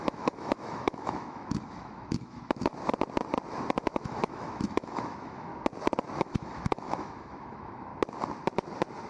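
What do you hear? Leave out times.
A fireworks display firing in rapid succession: dense bangs and crackling reports.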